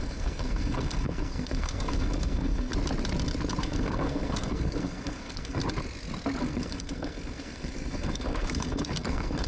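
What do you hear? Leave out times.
Giant Reign full-suspension mountain bike descending a rough downhill trail at speed. A steady rumble of wind on the microphone and tyres on dirt runs under dense, irregular rattles and knocks from the bike over rocks and roots.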